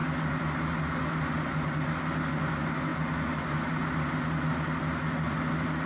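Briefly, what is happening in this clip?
Steady mechanical hum, a low two-tone drone under an even hiss, with no change and no distinct events.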